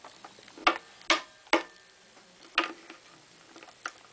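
Small hard plastic toy figure tapped against a tabletop as a hand moves it off, giving a handful of sharp, irregular clicks: three close together, then two more spaced further apart.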